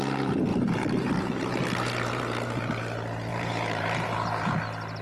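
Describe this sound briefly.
Small propeller-driven aircraft flying past low with a steady piston-engine drone.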